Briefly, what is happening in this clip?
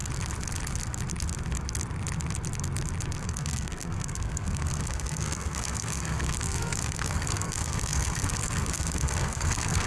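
Skoda Kodiaq driving: steady tyre and wind noise, a low rumble under a bright hiss with a pattering, rain-like texture.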